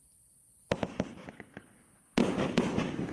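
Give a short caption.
A 500-gram consumer fireworks cake firing.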